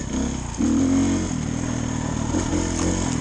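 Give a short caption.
Dirt bike engine under way on a rough trail, its pitch rising and falling constantly with the throttle.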